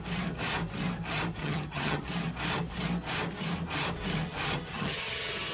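Hand saw cutting a small block of wood with quick, even back-and-forth strokes, about three a second. Near the end the sawing stops and a steady angle grinder with a sanding disc takes over.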